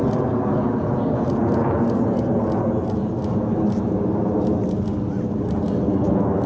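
Jet noise from the Frecce Tricolori's Aermacchi MB-339 aerobatic jets flying a looping manoeuvre overhead: a steady deep rumble that grows a little louder near the end.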